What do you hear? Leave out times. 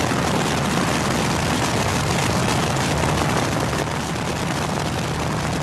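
Steady, loud engine drone with a low hum underneath.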